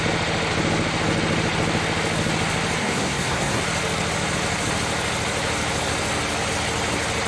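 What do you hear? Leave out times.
Band sawmill running steadily, its blade sawing lengthwise through a trembesi (rain tree) log: a constant machine drone with a hiss over it.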